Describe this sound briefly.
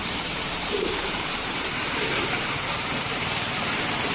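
Vibratory bowl polishing machine running, its small metal ball media churning with aluminum parts and polishing agent in a steady hiss.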